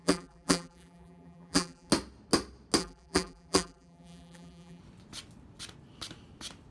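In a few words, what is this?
hammer and chisel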